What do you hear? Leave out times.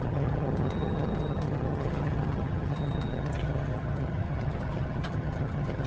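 Motorhome on the move, heard from inside the cab.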